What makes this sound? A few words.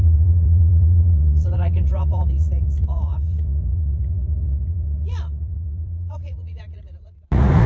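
car, wind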